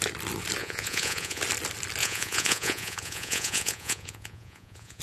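Plastic zip-top bags crinkling as a hand handles them and pushes them into a lunch bag, a run of quick crackles that thins out near the end.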